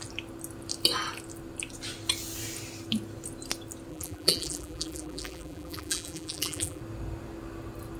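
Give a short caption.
A fork mixing and lifting sauce-coated thin noodles on a plate: soft wet squishing with scattered clicks of the fork against the plate.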